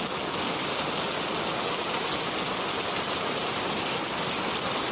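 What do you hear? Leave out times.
Heavy rain falling steadily: an even hiss, strongest in the high end, with individual drops ticking through it.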